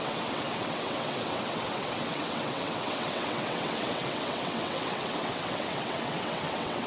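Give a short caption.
Small rocky creek rushing steadily over stones, with water pouring through a sluice box set in the flow.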